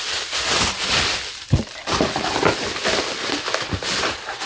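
Clear plastic bag rustling and crinkling as it is handled, with several light knocks in between.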